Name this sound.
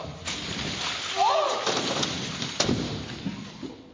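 scooter wheels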